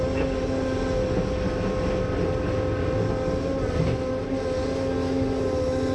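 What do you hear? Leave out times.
Cat 390F excavator's diesel engine running steadily under load, with the steady whine of its hydraulic pumps on top.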